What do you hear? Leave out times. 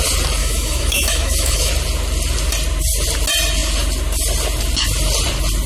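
A bare hand squishing and mixing thick, coarse rice-and-lentil batter with chopped cassia tora leaves in a steel bowl: a steady wet squelching. A few sharp clinks against the bowl come through it.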